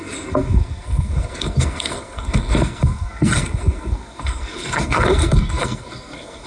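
Bernese mountain dog puppy pawing and nosing at a ball in a hole in a wooden board: irregular scrapes, taps and low knocks of claws and paws on the wood, loudest about five seconds in.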